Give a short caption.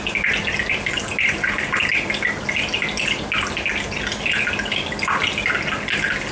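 Aquarium aeration bubbling: a dense, irregular patter of small bubbles bursting and dripping at the water surface, with a steady low hum underneath.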